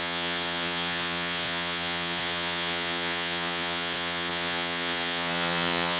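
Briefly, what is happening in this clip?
Gas engine of a Harbor Freight portable band saw mill running steadily under load while its band blade saws lengthwise through an old barn beam.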